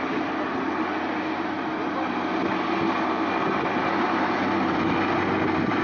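Tata goods truck's diesel engine running as the truck climbs through a hairpin bend, a steady drone that grows louder as it comes closer in the last few seconds.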